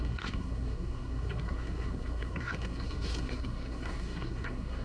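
A bite into a cheeseburger about half a second in, then chewing: scattered soft crunches and wet smacks over a steady low hum inside a car cabin.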